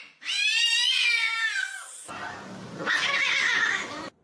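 A cat yowling: two long, drawn-out complaining meows. About two and a half seconds in, these give way to a rougher, noisier scuffle with sharp spikes as two cats fight, which stops suddenly near the end.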